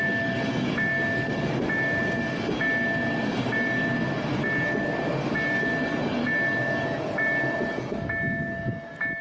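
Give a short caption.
EU07 electric locomotive and its passenger coaches passing close by: a steady rolling rumble of wheels on rail.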